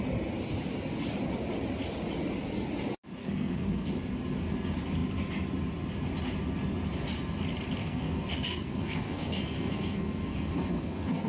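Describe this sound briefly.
London Underground train running, heard from inside the carriage: a loud, steady rumble of wheels on the rails with rattling and clatter.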